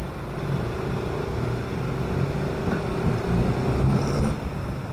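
Motorcycle engine running while the bike is ridden, with a steady engine drone.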